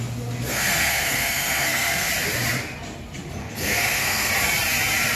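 Steady mechanical whirring and hiss of tire-shop equipment while a tire is worked on a tire changer. It drops away briefly twice: right at the start, and for about a second some two and a half seconds in.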